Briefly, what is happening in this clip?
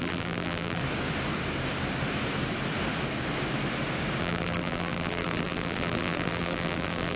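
Car ferry's propeller wash churning the water at the berth, a steady loud rush of water over a low steady hum from the ship's engines as it manoeuvres into the dock.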